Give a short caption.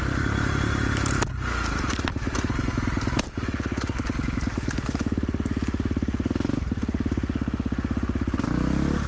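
Enduro motorcycle engine running under way.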